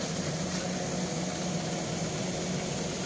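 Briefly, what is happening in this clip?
Rice combine harvester's diesel engine.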